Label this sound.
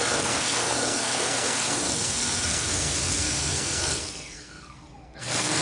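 hand dryer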